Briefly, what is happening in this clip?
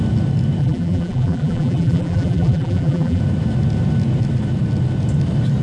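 Jet airliner's engines and airflow heard from inside the passenger cabin during the climb after takeoff: a steady, loud low rumble with a few faint steady whining tones above it.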